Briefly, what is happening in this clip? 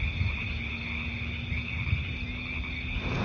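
A steady, high-pitched night chorus of calling animals, holding two even pitches.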